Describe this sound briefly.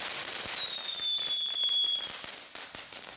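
Small CAT 1 ground fountain firework spraying sparks: a steady loud hiss peppered with rapid crackles.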